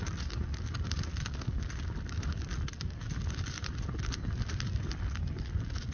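Open fire burning around a lawn mower air filter with a pleated element: a steady low rush of flames with frequent small crackles and pops.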